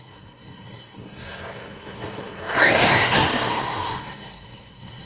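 Hobao Hyper ST Pro RC truck's brushless electric motor whining as it drives past across grass. The whine rises in pitch as it speeds up, peaks loudly about two and a half seconds in with a rush of tyre noise, then fades away.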